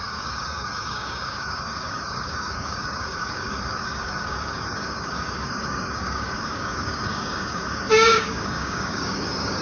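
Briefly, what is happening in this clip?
Miniature steam locomotive hissing steam steadily.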